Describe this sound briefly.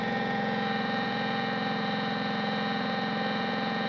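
Modified Miele W1 toy washing machine spinning its drum, its motor giving a steady whine.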